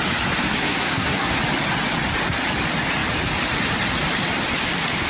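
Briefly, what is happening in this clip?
Small waves washing onto a sandy beach: a steady hiss of surf, with a low, uneven rumble of wind on the microphone.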